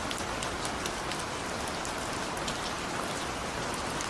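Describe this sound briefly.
Steady rainfall: an even wash of rain with scattered sharp ticks of single drops landing close by.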